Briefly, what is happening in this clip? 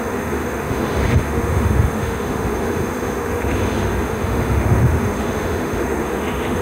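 A swarm of honey bees in flight: the steady, dense hum of many wings.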